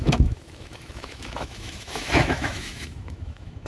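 Footsteps on pavement and a plastic shopping bag rustling, with a few dull knocks as a car door is opened near the end.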